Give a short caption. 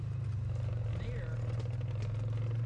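Polaris 500 Crew side-by-side's engine running steadily as it drives along a wooded trail. For a stretch early on the engine note turns into a fast, even throb.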